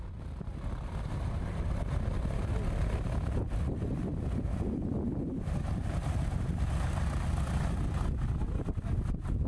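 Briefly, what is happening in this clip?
Single-engine propeller plane, a 1997 Maule, running at low taxi power on the grass.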